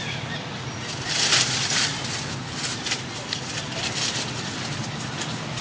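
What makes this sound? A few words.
leaf rustling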